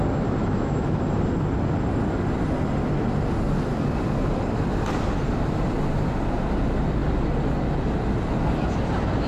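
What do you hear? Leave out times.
Moscow Metro train running beside the station platform.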